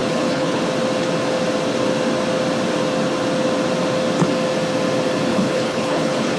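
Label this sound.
mechanical hum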